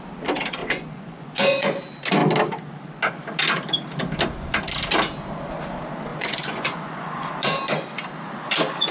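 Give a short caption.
Hand ratchet wrench clicking in short, irregular runs of strokes as it tightens the mounting bolts of a tow hitch.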